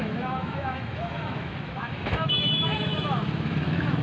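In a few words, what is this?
traffic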